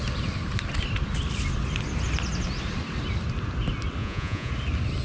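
Outdoor lakeside ambience: a steady low rumble with a light noisy hiss, faint bird chirps, and a few sharp clicks in the first half while a small rainbow trout is brought in on an ultralight rod.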